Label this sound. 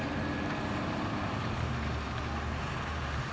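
garbage truck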